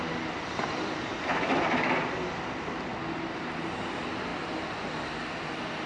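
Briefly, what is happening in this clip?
Cat 325D excavator's diesel engine and hydraulics running steadily under load.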